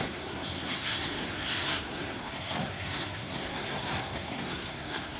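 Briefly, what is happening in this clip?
Cattle grazing close by: faint, irregular tearing and cropping of grass as they feed.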